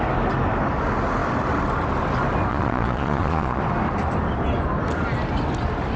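Street traffic: a steady wash of cars and engines moving through a busy city intersection, with the voices of people nearby mixed in.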